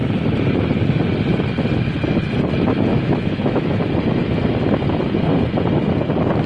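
Motorcycle riding along a road: steady engine running mixed with wind rumble on the microphone.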